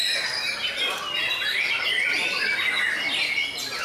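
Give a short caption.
White-rumped shamas (murai batu) singing: a dense, unbroken stream of overlapping whistles, trills and quick chattering phrases.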